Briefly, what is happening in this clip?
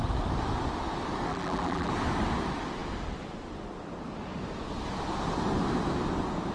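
Ocean surf breaking on a sandy beach.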